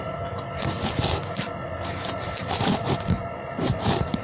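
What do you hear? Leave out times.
Fingers mixing and scooping watered rice in steel bowls while he eats by hand, heard as irregular small clicks, scrapes and chewing sounds over a faint steady hum.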